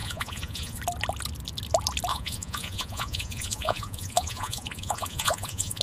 Slow trickle of the fountain on a cold morning, watching two men doing Tai Chi exercises in the sun.
Zoom H4n